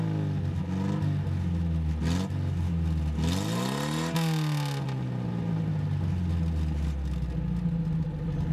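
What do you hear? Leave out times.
Toyota Corolla AE80 1.3 four-cylinder engine idling steadily.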